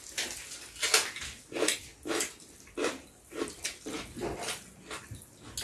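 People eating rice and curry by hand, chewing with soft, repeated mouth sounds about every half second to second.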